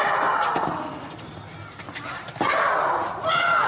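A woman tennis player's loud vocal grunt as she strikes the ball, heard twice about two and a half seconds apart. Each grunt starts with the sharp crack of the hit and falls in pitch.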